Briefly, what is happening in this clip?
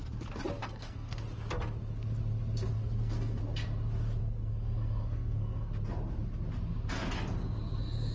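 A steady low hum runs throughout, with scattered knocks and clicks.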